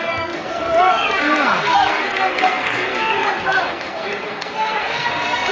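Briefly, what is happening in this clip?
Many voices of wrestling coaches and spectators shouting and calling out over one another, with occasional thuds.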